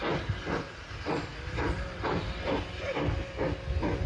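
Steam locomotive chuffing, its exhaust beats coming evenly at about two a second over a low rumble.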